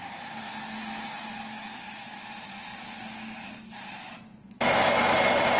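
Aerosol can of lace tint hissing in one long spray of about four seconds, then a short second spray. About four and a half seconds in, a hair dryer switches on and runs steadily with a thin whine, louder than the spray, drying the freshly tinted lace.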